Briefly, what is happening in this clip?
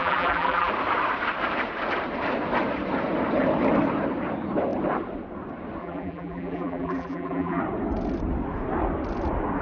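BAE Hawk T1 jet trainers flying past in formation, a steady jet roar.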